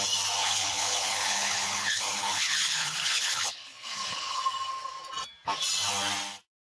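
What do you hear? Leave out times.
Electric miter saw running and cutting through a thick block of hardwood.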